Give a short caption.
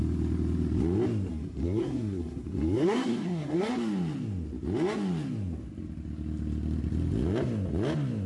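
Honda CB1000R's inline-four engine breathing through an Akrapovic Slip-On Line titanium muffler, stationary.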